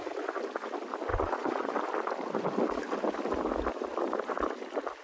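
Choppy sea water splashing and lapping in a steady crackle, with wind buffeting the microphone in several short low thumps.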